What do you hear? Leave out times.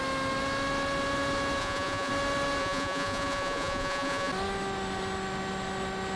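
Electric motor and propeller of a Tuffwing flying-wing plane, heard from the onboard camera, making a loud steady buzzing drone.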